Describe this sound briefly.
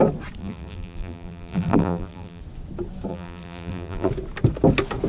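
Close handling noise on a small wooden boat: rustling and light knocks while a fishing line and hook are worked by hand.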